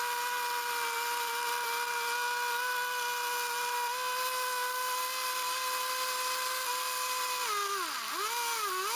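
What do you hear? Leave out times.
Small electric motor of an RC model car whining steadily at full speed as it spins a rear wheel against asphalt in a burnout, while the overheating motor burns out and the car catches fire.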